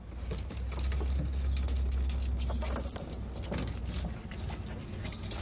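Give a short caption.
Albino ferret kits scuffling and wrestling in fabric bedding in a wire cage: rustling with scattered clicks and taps, and a low rumble now and then.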